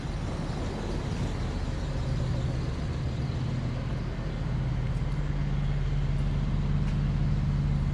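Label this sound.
road traffic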